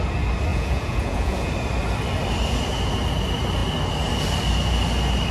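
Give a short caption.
Washington Metro subway train pulling into an underground station and slowing alongside the platform, its steady rumble echoing under the vaulted concrete ceiling.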